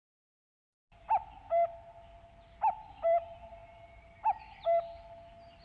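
A bird's two-note hooting call, a higher note then a lower one, repeated four times about a second and a half apart over a steady tone.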